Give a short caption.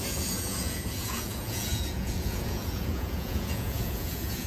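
Train rolling past: a steady low rumble of steel wheels on rail, with occasional clicks over rail joints and some high wheel squeal.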